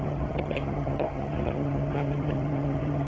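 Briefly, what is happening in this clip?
Inside a 2010 Nova Bus LFS city bus: a steady low running hum from the bus.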